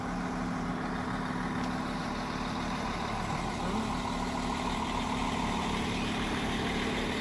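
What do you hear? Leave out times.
Diesel engine of a PESA SA132 railcar idling at a standstill: a steady low hum.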